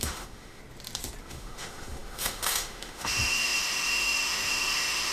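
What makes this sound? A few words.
cordless drill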